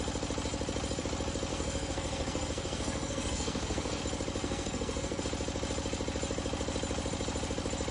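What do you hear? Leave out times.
Large table circular saw running steadily with its drive machinery, a continuous loud hum with a fine rapid beat underneath and no letup.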